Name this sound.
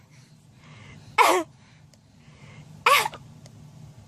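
baby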